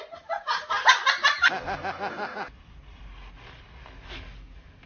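A person laughing in short repeated bursts for about two and a half seconds, then only a faint low room hum.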